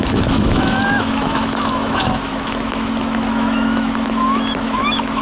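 Gulls calling: many short, high calls that bend up and down in pitch, coming thicker near the end, over the hiss of flowing river water and a steady low hum.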